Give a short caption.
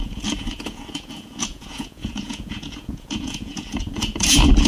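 Loose brass rifle cartridges clinking and rattling as they are shaken and swept across a wooden magazine speed-loader tray and pushed into line, with scraping and a few louder knocks.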